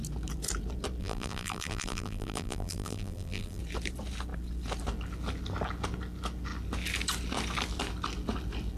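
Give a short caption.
Close-miked biting and chewing of crisp persimmon slices, many short crunches throughout.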